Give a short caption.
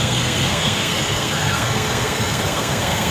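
Steady city traffic din with an elevated LRT train running along the line, and people talking nearby.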